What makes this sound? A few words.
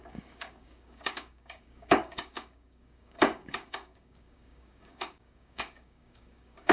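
ratcheting screwdriver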